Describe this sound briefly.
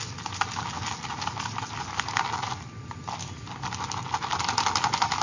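Shredded cheese being pushed by hand out of a plastic bowl into a pot of soup: a dense, rapid crackly rustling.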